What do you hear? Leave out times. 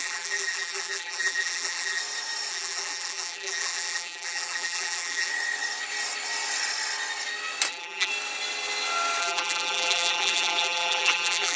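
Benchtop bandsaw running and cutting through a thick cedar block along a curved line.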